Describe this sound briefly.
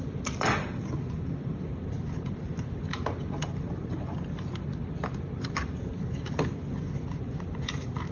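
Scattered small clicks and taps of hard plastic parts of a transforming robot figure's lower leg and a screwdriver being handled.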